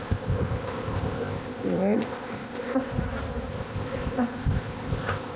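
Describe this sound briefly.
Honey bees buzzing as a steady hum over an open hive as its frames are handled, from a colony the beekeeper calls bad-tempered.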